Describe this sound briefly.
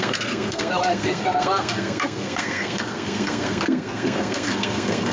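Food sizzling on a hot flat iron griddle while a metal spatula scrapes and clicks against the plate as the bhurji is stirred and heaped.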